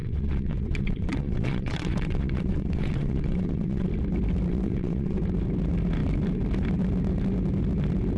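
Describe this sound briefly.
Mountain bike riding along a trail, heard through a camera clamped to the handlebars: a constant loud rumble with many small knocks and rattles as the mount shakes over the ground, and wind buffeting the microphone.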